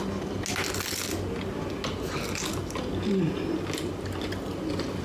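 Hard corn taco shells being bitten and chewed: a cluster of loud crunches about a second in, then scattered quieter crunches of chewing.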